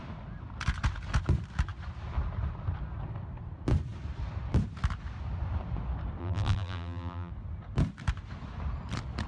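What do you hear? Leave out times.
Fireworks display.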